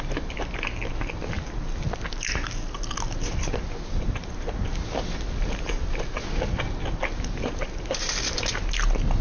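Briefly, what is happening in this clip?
Close-miked chewing of crispy vegan chicken tender and baked crinkle fries.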